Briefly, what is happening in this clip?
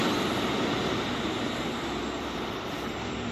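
GWR high-speed train (Class 43 diesel power car with Mk3 coaches) running past along the platform, its wheels clicking over the rail joints.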